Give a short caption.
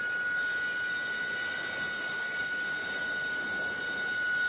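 AV-8B Harrier II's Rolls-Royce Pegasus turbofan idling on the ground: a steady high-pitched whine over a rushing noise.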